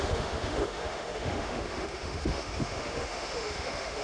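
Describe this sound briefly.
A motor vehicle passing on a nearby road.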